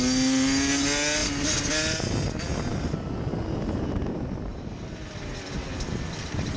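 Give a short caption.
Small two-stroke dual-sport motorcycle engine pulling up through the gears, its pitch climbing on each pull and dropping at each shift.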